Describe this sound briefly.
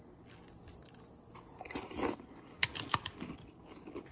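A person chewing a mouthful of crunchy cereal in milk (chocolate chip cookie dough Krave mixed with dulce de leche Toast Crunch), with many small crunches as it is bitten and ground.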